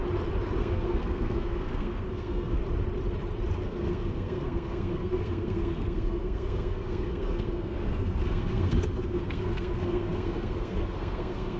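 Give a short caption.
Steady wind rush on a GoPro's microphone from a moving bicycle, with a steady low hum underneath.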